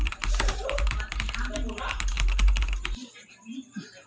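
Rapid crackling and clicking with a low rumble as a large plastic water jug is gripped, lifted and shifted. It cuts off suddenly about three seconds in.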